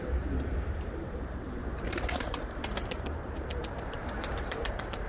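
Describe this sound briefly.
Domestic pigeons cooing around the loft.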